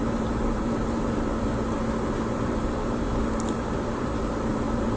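Steady background hum and hiss, a constant machine-like drone with one steady low tone and no distinct events.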